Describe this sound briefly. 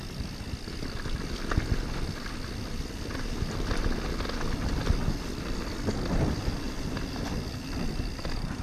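E-mountain bike riding over a bumpy dirt and gravel trail: steady tyre rumble with scattered knocks and rattles from the bike over bumps, and wind buffeting the microphone.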